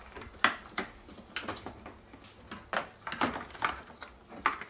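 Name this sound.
control panel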